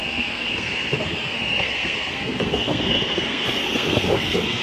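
Steady vehicle noise, engine rumble with a hiss of road and air, growing slightly louder over the few seconds.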